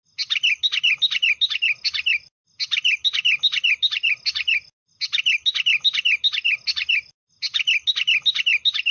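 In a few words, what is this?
bulbul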